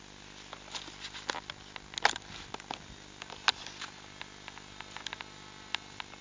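A motor hums steadily, with many irregular sharp clicks and crackles over it, the loudest about two seconds in.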